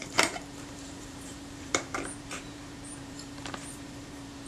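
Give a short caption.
Small hand-work sounds at a workbench.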